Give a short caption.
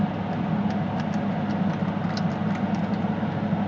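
Small window air conditioner running with a steady hum.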